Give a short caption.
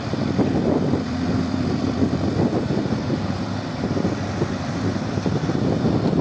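Hidromek backhoe loader's diesel engine running under load while the rear backhoe arm digs, its note rising and falling as the hydraulics work.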